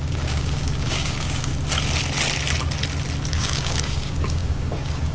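Disposable plastic glove crinkling as a hand squeezes a rice ball, then biting and chewing. A low steady hum runs underneath.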